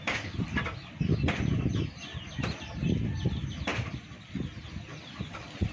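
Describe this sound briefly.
A kitten scuffling and pouncing on a wooden plank floor.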